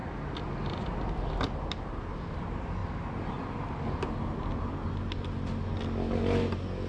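A motor vehicle engine running steadily as a low hum, growing a little louder about halfway through, with a few light clicks of a plastic motorcycle fairing panel being handled.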